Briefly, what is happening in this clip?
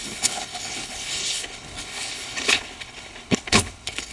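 Hard plastic trim being handled and unclipped: scattered sharp clicks, snaps and light rattles. A wiring connector is unplugged from the Toyota RAV4's center console cluster and the wireless charger tray is pried out of its clips.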